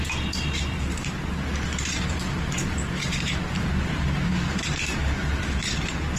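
Kitchen knife cutting small pieces from a lemon held in the hand, faint scattered clicks and snips of the blade through the peel, with pieces dropping into a stainless steel pot.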